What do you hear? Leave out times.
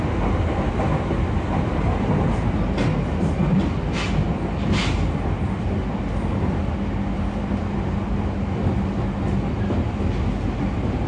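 E231 series 0 electric commuter train with Mitsubishi IGBT-VVVF drive running steadily between stations: a continuous rumble of wheels on rail.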